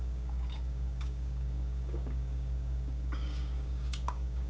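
Steady low electrical hum, with a few faint clicks as a ceramic mug is set down on a wooden table.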